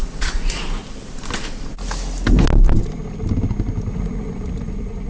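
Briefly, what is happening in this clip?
Handling noise at an open freezer: scattered clicks, knocks and rustles.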